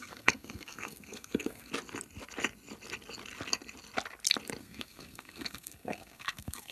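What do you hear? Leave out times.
Close-miked eating of BHC rosé-sauce fried chicken topped with melted jelly.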